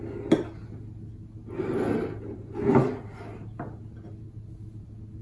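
Tableware being handled on a wooden table: a sharp knock, two short rubbing, scraping sounds and a light tap as a plastic cup and plate are moved about.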